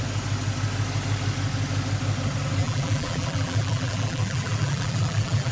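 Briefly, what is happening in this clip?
1967 Chevrolet Chevelle's V8 engine idling steadily with a rapid, even pulse.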